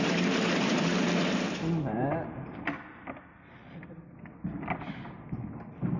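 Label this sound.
running water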